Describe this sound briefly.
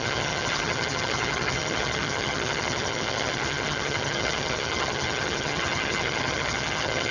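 2005 Suzuki Burgman scooter engine idling steadily through its exhaust.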